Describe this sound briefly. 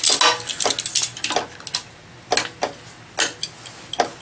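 Tennis string being pulled through a racket's grommets in three longer zipping pulls.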